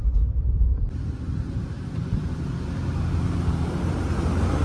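Low car-engine rumble heard inside the cabin, then, after a sudden change about a second in, open roadside traffic noise with a steady low hum of a vehicle engine running nearby.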